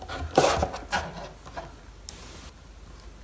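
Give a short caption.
3D-printed PETG bracket being forced against a wooden table edge, with a screwdriver through its hole, to try to split its layers: a run of creaks, scrapes and knocks of plastic and metal on wood.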